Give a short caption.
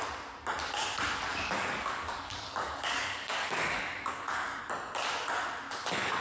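Table tennis balls striking bat and table in a fast multiball drill.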